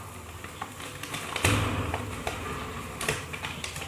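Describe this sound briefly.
Kraft-paper courier envelope being handled and torn open by hand: irregular crinkling and crackling paper with scattered sharp snaps.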